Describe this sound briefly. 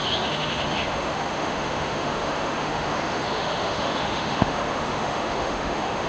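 Dunnock singing.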